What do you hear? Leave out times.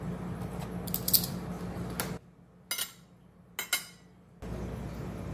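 Metal cutlery clinking on ceramic plates: a cluster of light clicks and clacks.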